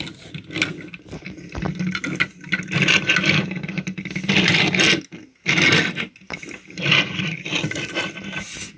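Handling noise from hands moving die-cast toy cars and plastic blister packaging: irregular scraping and rustling with a few light knocks.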